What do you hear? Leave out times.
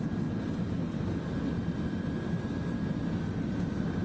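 Cabin noise inside an Airbus A380 climbing after take-off: a loud, steady low roar from its Rolls-Royce Trent 900 jet engines and the airflow over the fuselage, with a faint steady high tone on top.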